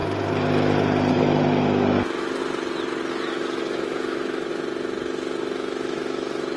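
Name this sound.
engine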